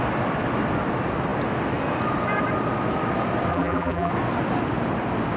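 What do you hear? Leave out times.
Steady outdoor city din, with faint voices now and then.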